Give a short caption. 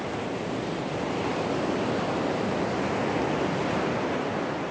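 Ocean surf breaking on a sandy beach and washing up the sand, a steady rushing that swells and eases in three long surges.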